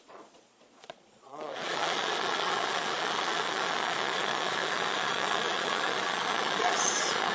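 Food processor motor starting about one and a half seconds in and then running steadily with a low hum. It is blending a thick batter of ground flaxseed meal and olive oil.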